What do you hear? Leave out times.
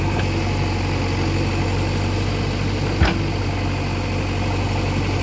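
JCB 3DX backhoe loader's diesel engine running steadily while the backhoe works, with a few sharp knocks.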